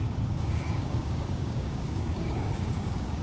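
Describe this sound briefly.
Footsteps brushing and crunching through frosty grass and dry fallen leaves at an uneven pace, over a steady low rumble.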